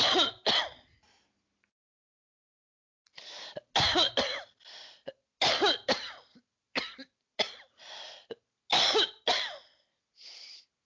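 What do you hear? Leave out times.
A person coughing and clearing their throat in a series of short, harsh bursts.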